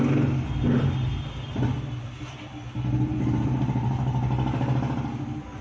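A motor running with a low, steady hum that swells and eases, with two brief knocks about a half and one and a half seconds in.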